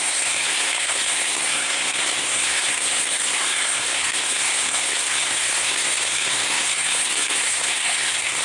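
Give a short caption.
Chicken pieces and vegetables sizzling on a stone slab heated over a wood fire, a steady hiss with occasional sharp crackles.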